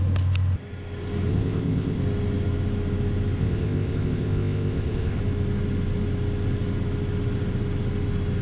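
Tractor engine running steadily, heard from inside the cab: a low drone with a thin, steady whine above it. The sound dips briefly about half a second in, then carries on as before.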